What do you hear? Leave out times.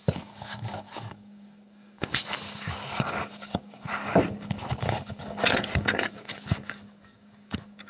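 Handling noises.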